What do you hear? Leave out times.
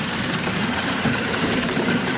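Märklin H0 model rail bus with its trailer cars running along the track: a faint, steady whir from the small motor and wheels.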